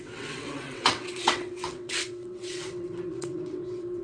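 Four or five sharp clicks and knocks from a caulking gun being handled at a window frame, the first the loudest, over a steady low hum.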